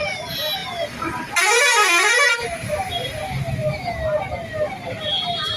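Emergency vehicle siren wailing in a fast repeating pattern of falling tones, about three a second. A louder, wavering blast cuts in about one and a half seconds in and lasts about a second.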